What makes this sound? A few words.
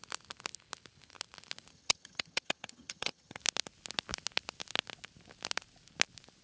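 campfire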